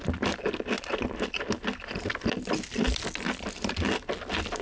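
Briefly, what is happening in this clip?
Close-up crunching and chewing of crispy battered fried chicken, with the crust crackling over and over as it is bitten and chewed.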